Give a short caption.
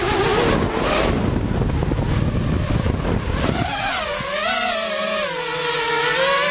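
Drone's electric motors and propellers whining close to the onboard camera, the pitch rising and falling with the throttle, over rushing wind noise.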